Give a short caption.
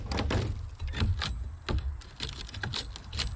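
Rotten wooden roof boards being pried up and torn out with a hammer: irregular knocks, cracks and creaks of splitting wood and pulled nails, with hammer blows.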